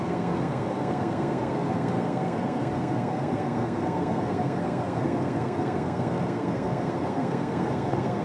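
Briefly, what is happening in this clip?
Inside the cabin of a Boeing 767-400 climbing out after take-off: the steady rush of its GE CF6 turbofan engines at climb thrust and the airflow over the fuselage, with a few steady hums.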